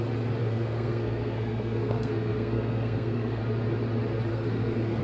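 Steady low hum with a faint hiss, typical of a bathroom ventilation fan running.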